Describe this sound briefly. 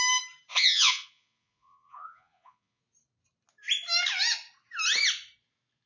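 Indian ringneck parakeet calling in short bouts of high-pitched notes that bend up and down, several of them in pairs, with quieter whistled glides between.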